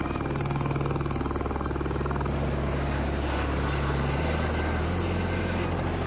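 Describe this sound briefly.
Helicopters running close by as they hover low to land.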